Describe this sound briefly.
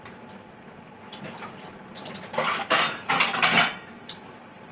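Kitchen dishes and utensils clattering as they are handled, in short bursts.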